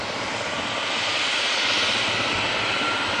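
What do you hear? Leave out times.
Leonardo AW139 helicopter's twin turboshaft engines running up on the ground.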